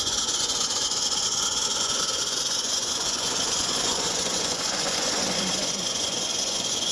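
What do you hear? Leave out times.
Small live-steam garden-railway locomotive hissing steam as it runs along the track.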